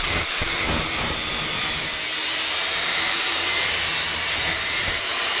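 Large angle grinder running under load, its disc grinding a broken steel plow part to prepare it for welding. The grinding is steady and eases briefly twice as the disc comes off the metal.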